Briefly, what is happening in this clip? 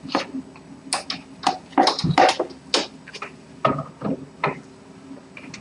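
Irregular plastic clicks and knocks as continuous-ink-system cartridges and their tubing are handled and fitted into an inkjet printer's cartridge holder.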